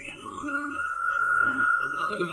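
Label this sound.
siren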